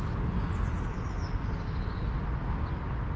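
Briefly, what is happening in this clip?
Steady low rumble of urban background noise.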